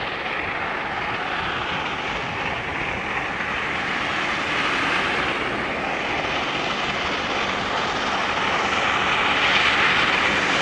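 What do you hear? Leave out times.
Class 44 three-cylinder 2-10-0 steam locomotive working hard with a heavy freight train, its exhaust beats running together into a steady roar. The sound grows louder as the train draws near.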